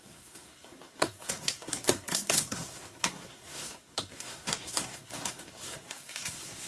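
Rapid clicks and scrapes of a cardboard shipping box being opened by hand, with a longer hiss about six and a half seconds in.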